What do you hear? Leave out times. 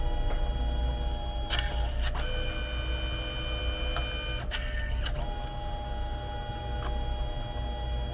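Canon Selphy CP1300 dye-sublimation photo printer at work, its feed motor giving a steady whine over a low hum.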